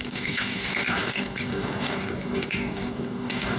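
Small clicks, taps and light crinkling from handling a spool of welding wire, with its paper wrapping and tape being peeled off.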